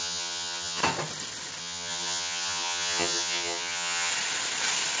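Prawns, squid and shredded vegetables sizzling as they are stir-fried in a stainless steel pot. A few scrapes and knocks of stirring against the pot break through the hiss, the sharpest about a second in.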